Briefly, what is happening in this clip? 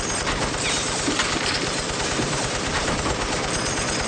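M60 7.62 mm machine gun firing long, sustained automatic bursts.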